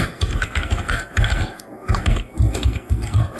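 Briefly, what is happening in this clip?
Typing on a computer keyboard.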